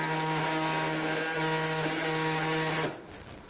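Robotic-arm-guided surgical bone saw running steadily with a buzzing whine as it cuts through the knee bone, then stopping abruptly about two and a half seconds in.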